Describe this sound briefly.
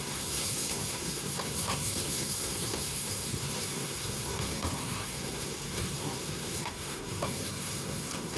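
Wok stir-frying of noodles: a steel ladle and spatula scrape and clank against the woks in frequent sharp knocks, over a steady hiss of food sizzling in the hot woks.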